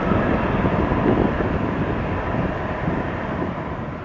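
Airbus A330 jet engines heard from behind as the airliner rolls away down the runway: a steady rushing engine noise that gradually fades as it draws away.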